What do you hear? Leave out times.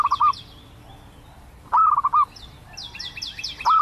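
Zebra dove cooing.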